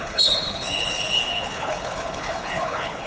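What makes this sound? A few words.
whistle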